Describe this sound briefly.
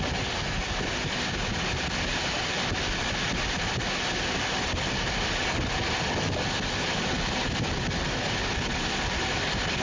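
A train running at speed, heard from on board. Wheel-on-rail noise makes a steady, loud rush with rail clatter through it.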